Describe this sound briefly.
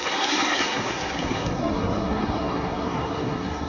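Steady rushing wash of a fast-flowing river.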